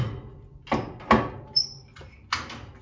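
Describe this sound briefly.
Light knocks, clicks and brief metallic pings as a cat climbs about a wire-frame cage, her paws and claws hitting the metal bars and wooden shelf.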